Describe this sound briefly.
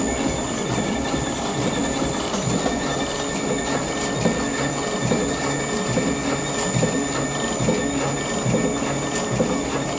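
Bag printing machine running.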